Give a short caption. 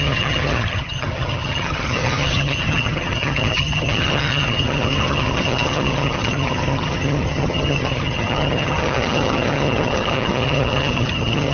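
Mountain bike rolling over a rough gravel dirt track: wind rushing on the camera microphone, tyres crunching on loose stones, and frame and parts rattling over the bumps. A thin high whine comes and goes throughout.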